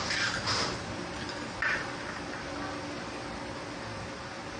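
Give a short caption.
Wooden spoon knocking and scraping against a stainless steel mixing bowl as eggs are stirred into a thick chocolate batter.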